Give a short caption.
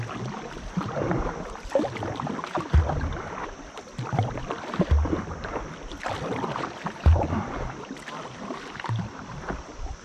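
Kayak paddle strokes splashing in river water as a kayak is paddled along steadily, with water washing past the hull.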